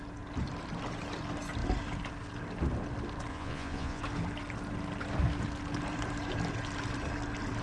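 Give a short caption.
A small fishing boat's outboard engine idles with a steady low hum under wind and sea noise.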